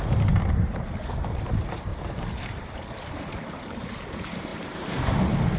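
Surf washing and churning around a sit-on-top kayak coming into the beach through shore break, with wind buffeting the microphone. A breaking wave crashes over the kayak about four and a half seconds in and is the loudest part.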